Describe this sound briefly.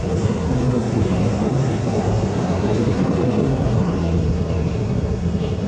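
Steady low outdoor rumble and hum.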